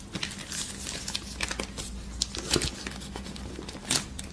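Plastic shrink wrap crinkling and crackling in irregular bursts as fingers pick at it and peel it back by hand.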